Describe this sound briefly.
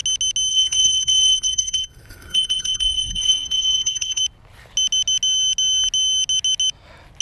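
Piezo lost-model beeper on a downed FPV quadcopter sounding.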